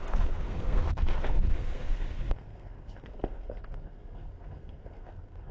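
2007 Nissan Xterra crawling over a rocky trail: a loud, rough rumble and crunch of tyres over stones close by. About two seconds in it cuts to a much quieter, more distant crunching with scattered clicks of stones.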